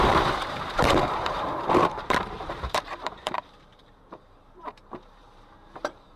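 Car crash heard from inside the car: a sudden loud collision with crunching and breaking, then several more knocks and clattering over the next few seconds, dying down to a few scattered clicks and rattles.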